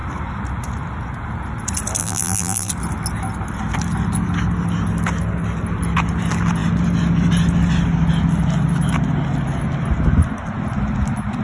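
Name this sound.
jingle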